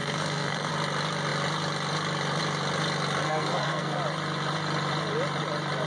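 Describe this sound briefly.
Caterpillar RD4 crawler bulldozer's engine running steadily.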